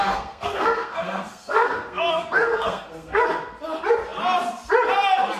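Police patrol dog barking repeatedly in short bursts.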